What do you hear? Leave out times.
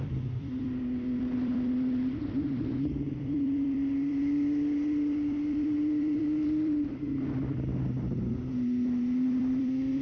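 MV Agusta Brutale motorcycle engine heard through its Corse three-outlet exhaust while riding, pulling up in pitch through the gears with a drop back at each gear change.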